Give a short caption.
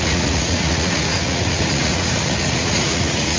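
Loaded BOBR bottom-discharge hopper wagons of a freight train passing at speed: a steady rumble and rattle of steel wheels on the rails.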